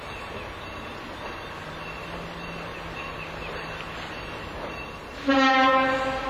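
Train running with a steady rumble, then the train's horn sounds one blast about five seconds in. The blast is a single pitch lasting just over a second and trails off.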